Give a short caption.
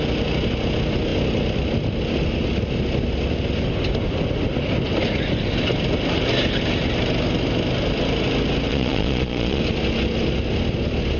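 Racing go-kart engine running at speed, its pitch rising and falling again and again as the kart speeds up and slows through the corners.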